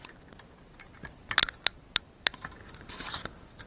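A quick run of sharp clicks from buttons or keys being pressed: a close double click, then three single clicks, all within about a second. A brief soft rustle follows.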